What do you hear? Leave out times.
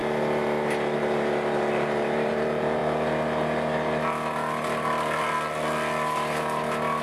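Morbark M12R wood chipper's 84 hp Caterpillar diesel engine running steadily at working speed.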